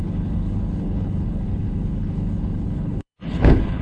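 Van's engine and road noise heard from inside the cab while cruising on a highway, a steady low hum. About three seconds in it cuts off abruptly, followed by a single loud thump and the van's engine idling.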